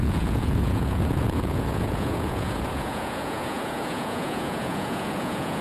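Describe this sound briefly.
Atlas V 401 rocket's RD-180 first-stage engine at liftoff, heard close from the launch pad: a loud, steady rushing noise.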